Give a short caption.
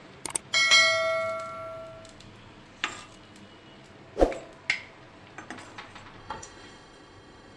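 A steel ladle clinking and knocking against a kadai and steel pans as fried khaja are lifted out of the oil and dropped into sugar syrup, a dozen or so separate knocks.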